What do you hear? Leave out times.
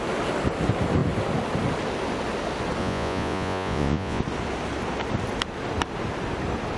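Wind buffeting the camera's microphone: a steady rushing noise with a fluctuating low rumble.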